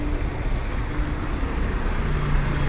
中山區大佳里, Taipei City - small Road
walking on the small Road, Walking in the direction of the airport, Aircraft flying through, Traffic Sound
Binaural recordings, ( Proposal to turn up the volume )
Zoom H4n+ Soundman OKM II
Taipei City, Taiwan